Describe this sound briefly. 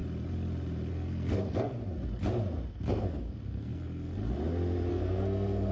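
2018 Suzuki GSX-R1000's inline-four engine breathing through a Brock's Penta-Carbon full-system exhaust, idling and being revved.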